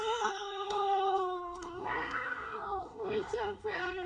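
A toddler's long, high-pitched vocal sounds: a drawn-out vowel sliding slowly down, then a rising-and-falling call, then another held tone near the end.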